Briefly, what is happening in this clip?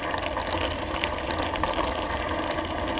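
Mountain bike riding downhill over a dirt trail and onto a gravel road, heard from a GoPro mounted on the bike.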